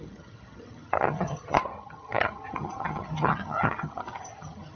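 Paper cross-stitch chart leaflets being handled and shuffled close to the microphone: irregular rustles and soft taps.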